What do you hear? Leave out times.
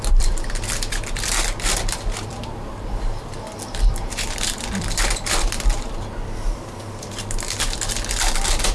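Foil wrappers of Panini Donruss Optic trading-card packs crinkling and tearing open as the packs are unwrapped by hand, with cards being handled, in a run of irregular crackles and rips.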